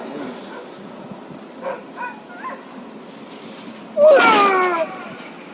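A person's loud yell, gliding down in pitch over about a second, as the rope jumper leaps off the roof; before it, only faint murmurs.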